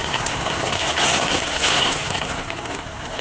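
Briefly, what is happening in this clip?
Steady rain.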